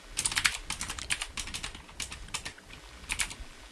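Computer keyboard typing: quick runs of keystrokes with short pauses between them.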